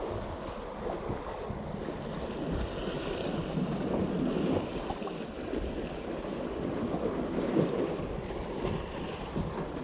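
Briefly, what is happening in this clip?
Small sea waves washing against the boulders of a rock breakwater, rising and falling, with wind buffeting the microphone.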